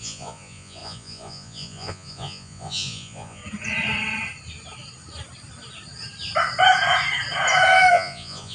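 A rooster crowing: one louder crow of about a second and a half near the end, after a shorter, fainter call about three and a half seconds in.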